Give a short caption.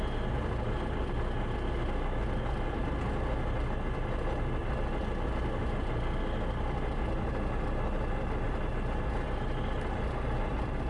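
Diamond DA-20's single piston engine and propeller idling steadily as the plane rolls slowly along the runway.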